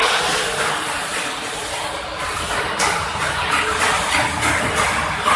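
Steady rushing noise of machinery running, with a few faint knocks.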